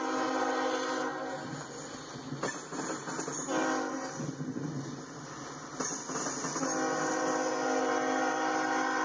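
Freight train locomotive horn sounding a long blast, a short one about three and a half seconds in, and another long one from about six and a half seconds in, over the steady clatter of freight car wheels rolling over the rails.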